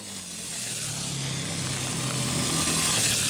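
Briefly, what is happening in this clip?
A vehicle passing.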